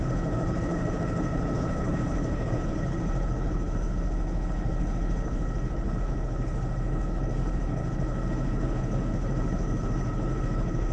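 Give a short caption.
Helicopter in flight: a steady, unbroken drone of rotor and engine, heaviest in the low end, with a few thin high whining tones held constant over it.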